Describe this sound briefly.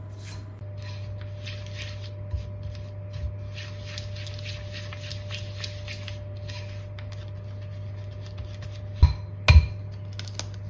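A silicone spatula scrapes and stirs creamed butter and sugar in a bowl.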